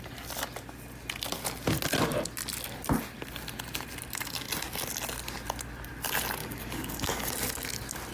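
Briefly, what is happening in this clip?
Plastic shrink-wrap being torn and peeled off a Blu-ray case.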